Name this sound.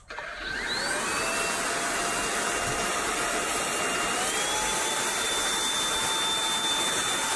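vacuum cleaner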